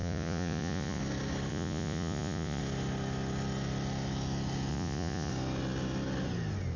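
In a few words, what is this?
ATV engine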